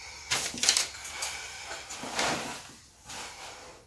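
Four short bursts of rustling and scraping: nitrile-gloved hands handling the edges of a wet acrylic-poured canvas.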